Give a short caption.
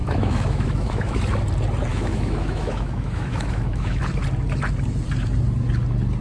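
Footsteps splashing and sloshing through shallow floodwater and over a wet road, with a steady low rumble underneath.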